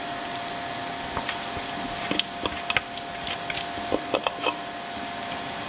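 Thick basil pesto being scraped out of a plastic food processor bowl into a ceramic bowl: irregular light knocks and scrapes, several between about one and four and a half seconds in, over a steady background hum.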